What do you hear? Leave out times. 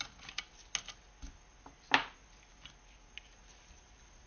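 Light, irregular metal clicks and taps of small engine parts being handled and lifted out of an aluminium motorcycle crankcase half.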